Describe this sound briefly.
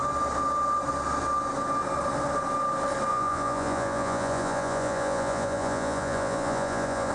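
Ultra T-1500L trommel screen running.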